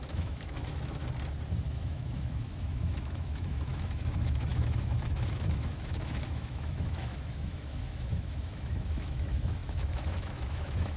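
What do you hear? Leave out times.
Rain pattering on a car's windshield and roof, heard from inside the moving car over a steady low rumble of car and road.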